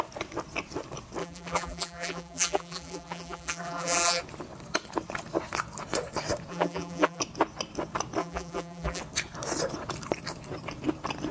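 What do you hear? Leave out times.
A person eating wide belt noodles and braised chicken.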